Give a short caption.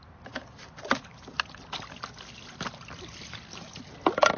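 Pool water sloshing and trickling as a pool brush on a pole works through it.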